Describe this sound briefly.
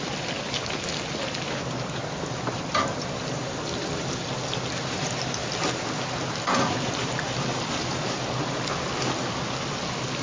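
Breaded croquettes deep-frying in a vat of hot oil: a steady, crackling sizzle throughout, with occasional sharp clicks and knocks.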